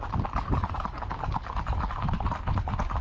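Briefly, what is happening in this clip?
Horses' hooves clip-clopping in a rapid, even beat as riders move along at a steady gait.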